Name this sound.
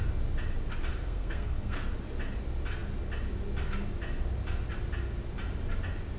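clock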